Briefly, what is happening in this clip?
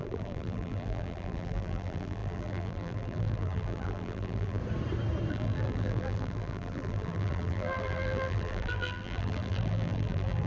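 Road traffic: a steady low rumble of vehicle engines, with a few short horn toots.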